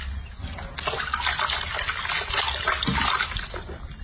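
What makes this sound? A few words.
water splashing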